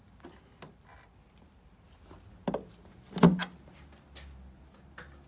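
Tesla wall connector's charging handle being pushed into a Tesla Model S charge port: light handling clicks, then a click and a solid clack about three quarters of a second later as the plug seats.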